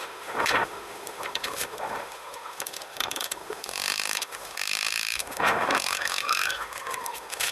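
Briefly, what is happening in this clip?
Intermittent clicks, knocks and short metallic rattles of tools and chainsaw-mill parts being handled; the chainsaw is not running.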